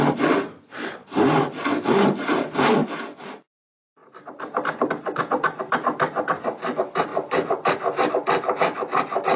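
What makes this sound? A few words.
handsaw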